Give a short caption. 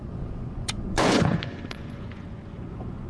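AR-15 rifle firing 5.56 NATO rounds.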